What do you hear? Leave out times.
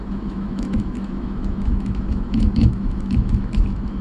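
Irregular light plastic clicks and taps from an S.H.Figuarts Ultraman Z action figure as its joints and small parts are moved and fitted by hand.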